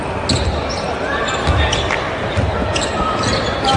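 Basketball being dribbled on a hardwood court: a series of irregularly spaced bounces.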